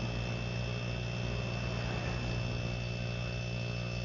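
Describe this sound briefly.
Electric air compressor with a capacitor-start motor running steadily under load, a constant low hum with a thin high whine, as it pumps its tank pressure slowly up.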